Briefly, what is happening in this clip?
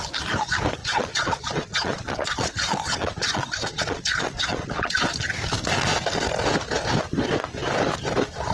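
Crunching and chewing of freezer frost in the mouth, close to a clip-on microphone: a dense, fast, irregular run of crisp crunches that keeps going throughout.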